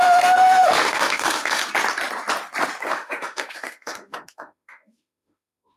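A small audience clapping for a graduate, with one person's drawn-out cheer rising and held for about a second at the start. The clapping thins out and stops about five seconds in.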